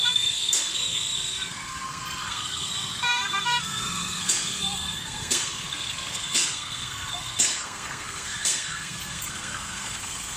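Street procession din: a crowd's voices over motorcycle and traffic noise, with a short horn toot about three seconds in. From about halfway, a sharp beat recurs roughly once a second.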